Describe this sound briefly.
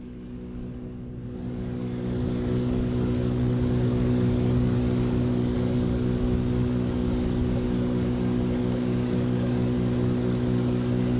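Boat's outboard motor running under way.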